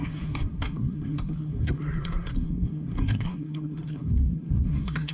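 Scattered light clicks and knocks of a bass being handled at a boat's livewell, over a steady low hum.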